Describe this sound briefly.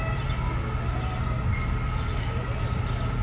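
Steady low hum with a few faint, held high tones above it, unchanging throughout.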